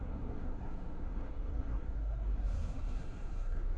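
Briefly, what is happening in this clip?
Volvo FH12 truck's diesel engine running steadily at road speed, heard from inside the cab as a constant low drone with road noise.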